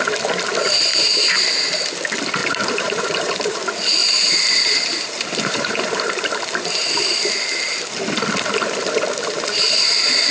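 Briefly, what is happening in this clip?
Scuba diver breathing through a regulator underwater.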